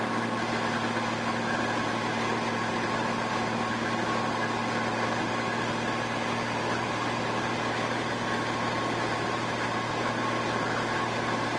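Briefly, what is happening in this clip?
Light high-wing airplane's engine and propeller droning steadily, heard from inside the cabin: a constant low hum with higher steady tones above it.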